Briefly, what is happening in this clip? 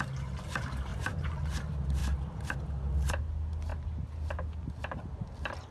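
Knife slicing shallots on a wooden chopping board.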